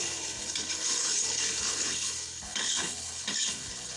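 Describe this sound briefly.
A metal spoon stirs and scrapes a thick potato and capsicum masala in a pressure cooker pot while the mixture sizzles as it fries down.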